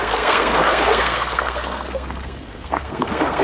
Bowling Green, Lamlash, Isle of Arran, UK - Swans in sunset